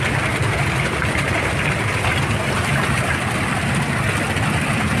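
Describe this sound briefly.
Water from a bell-shaped fountain jet pouring down and splashing, a steady even noise.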